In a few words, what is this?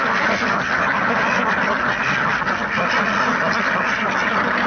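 duck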